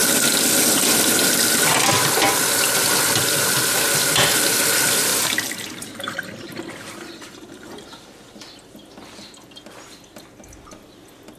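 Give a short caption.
Kitchen tap running hard into a stainless steel sink, water splashing over gooseberries in a colander as they are rinsed by hand, with a few knocks.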